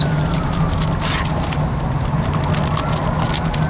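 Johnson V6 outboard motor idling with a steady low hum, under a noisy wash of wind and water, with a few scattered sharp clicks and knocks.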